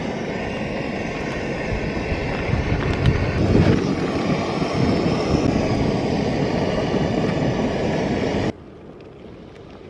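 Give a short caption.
Camping stove on a butane gas canister running with a steady rushing hiss.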